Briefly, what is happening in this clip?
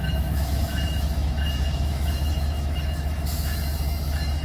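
Diesel freight locomotive approaching with a steady low engine rumble, sounding its air horn.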